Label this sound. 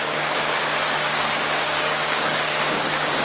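outboard motor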